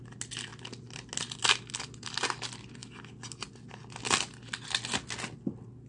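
Foil booster pack wrapper of Pokémon trading cards crinkling in irregular bursts as the pack is opened and the cards are slid out, stopping about a second before the end.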